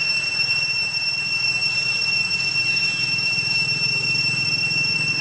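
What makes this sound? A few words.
insect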